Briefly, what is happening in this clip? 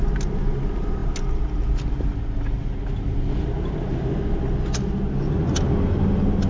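Ford four-wheel drive's engine running steadily at low speed, heard inside the cab, with a few sharp knocks and rattles as it crawls along a rough dirt track.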